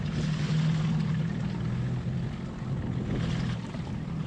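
Small outboard motor running steadily at trolling speed, a low even hum under the rush of wind and water.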